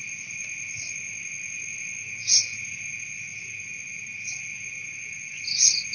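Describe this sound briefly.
Night insects: a steady high-pitched cricket trill.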